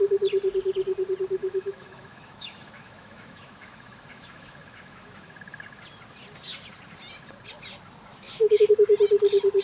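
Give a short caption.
Nature ambience.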